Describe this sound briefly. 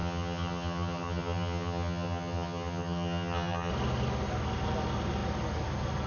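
Diesel engine of an 8x8 off-road trial truck working under load on a climb, a steady low rumble.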